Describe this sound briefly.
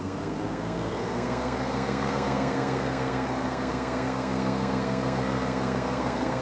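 Single-cylinder two-stroke paramotor engine running steadily in flight.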